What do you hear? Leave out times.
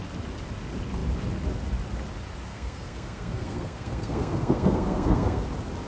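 Thunderstorm: rolls of thunder rumbling again and again over steady rain.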